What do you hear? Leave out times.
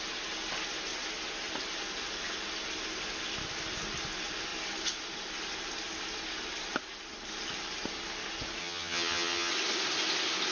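Bacon frying in a pan, a steady sizzle that jumps louder and softer a few times.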